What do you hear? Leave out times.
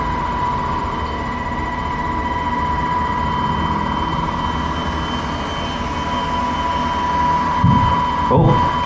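Robot vacuum running just outside a closed bedroom door: a steady high whine, with scattered knocks and bumps.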